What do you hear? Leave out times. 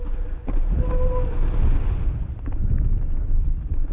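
Electric mountain bike riding down a leaf-covered forest trail: a continuous rumble of tyres and wind on the microphone with knocks over roots and bumps. Several times a drawn-out, steady whine at one fixed pitch comes from the bike.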